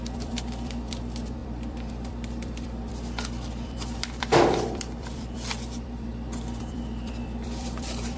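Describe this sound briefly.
Light clicks, taps and crinkling of hands handling food and spice containers, over a steady low hum.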